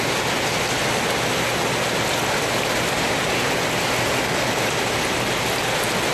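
Turbulent water rushing past the concrete piers of a weir, a steady even rush.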